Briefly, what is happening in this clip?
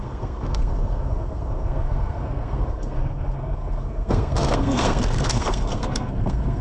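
Car cabin road and engine rumble on a slushy winter highway.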